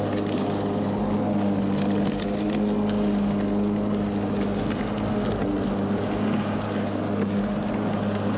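Ryobi 40V brushless electric lawn mower running steadily, its motor and spinning blade giving a constant hum with scattered short ticks.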